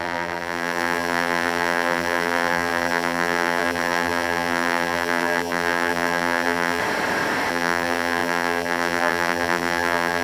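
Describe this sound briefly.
Rolls-Royce Conway turbofans of a Handley Page Victor K2 running on a ground engine run, heard inside the cockpit: a steady jet rush with a high whine.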